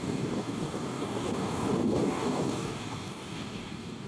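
Subaru Liberty wagon's boxer engine running as the car drives through loose beach sand, tyres churning and throwing sand, growing loudest about halfway through as it passes close.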